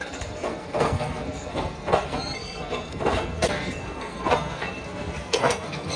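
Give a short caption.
Thread-rolling machine running on steel bar, with its two grooved dies turning.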